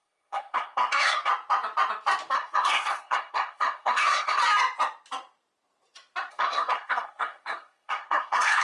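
Domestic hens cackling loudly in rapid runs of calls, starting about half a second in, with a short pause around the middle.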